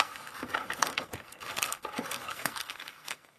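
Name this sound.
packaging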